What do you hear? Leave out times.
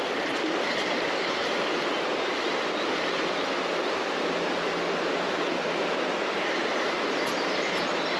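Steady rush of creek water running high after rain.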